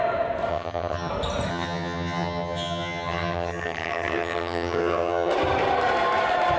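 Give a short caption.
A basketball being dribbled on a hardwood gym floor, with short repeated bounces, over the voices of players and spectators in the gym.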